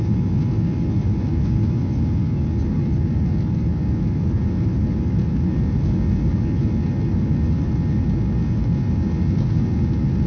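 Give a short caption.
Jet airliner's turbofan engines running at a steady pitch with a dense low rumble, heard inside the cabin as the plane rolls along the ground.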